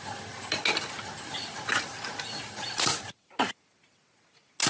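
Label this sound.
wood pieces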